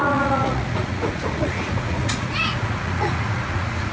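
A toddler's drawn-out vocal sound, falling in pitch and trailing off within the first second. It is followed by a few light knocks of plastic toys being handled and a short high squeak near the middle.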